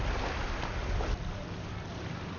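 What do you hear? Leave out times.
Beach ambience.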